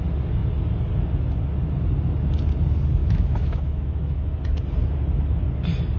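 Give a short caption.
Steady low rumble of engine and tyre noise inside a moving car's cabin in city traffic.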